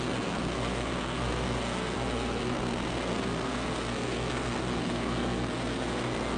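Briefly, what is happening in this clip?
1991 Craftsman GT6000 garden tractor's 20-horsepower Onan engine running while mowing grass.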